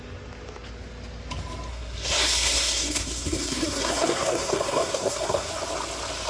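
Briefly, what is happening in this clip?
Crane Whirlton toilet flushing, water rushing and swirling into the bowl and down the drain.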